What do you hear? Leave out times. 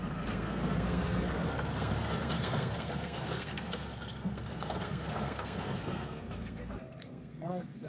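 A JCB loader's diesel engine running steadily.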